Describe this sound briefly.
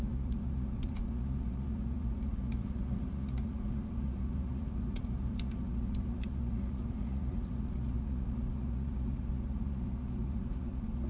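A steady low hum.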